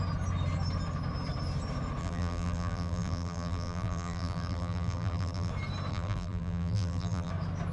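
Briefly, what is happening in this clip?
Diesel engines of heavy earthmoving machinery running steadily.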